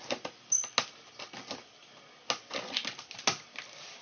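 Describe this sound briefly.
Cardboard shipping box being opened by hand.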